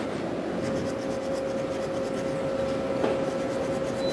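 Hand file rasping in short repeated strokes on the teeth of a small right-angle (bevel) clock gear, hand-fitting it so that it meshes smoothly. A steady hum sounds underneath from about a second in.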